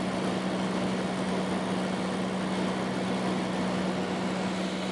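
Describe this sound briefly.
Cabin noise of a Cessna 210 Centurion in flight: its six-cylinder piston engine and propeller running steadily at constant power, a strong even hum under a wide rushing hiss of airflow.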